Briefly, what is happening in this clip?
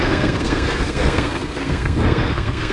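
Wind rushing over the action camera's microphone as a hardtail mountain bike descends a dirt trail at speed, with tyre noise on the dirt and repeated knocks and rattles from the bike over bumps.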